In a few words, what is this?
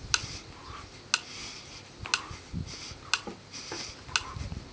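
timer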